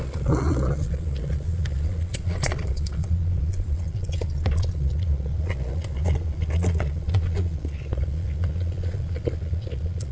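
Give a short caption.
Maine Coon mother cat purring in a low, steady rumble, with scattered soft wet mouth clicks as she grooms and the newborn kitten nuzzles at her.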